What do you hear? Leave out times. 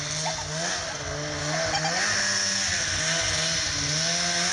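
Polaris RMK 800 snowmobile's two-stroke twin engine running with the throttle worked up and down, its pitch rising and falling.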